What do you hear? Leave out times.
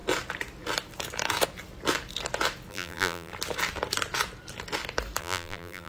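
Ice frozen with passion fruit pulp and seeds being bitten and chewed.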